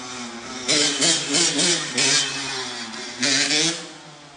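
Dirt bike engine revving hard as it accelerates, its pitch climbing and then dropping with each gear change, loudest about a second in and again past three seconds.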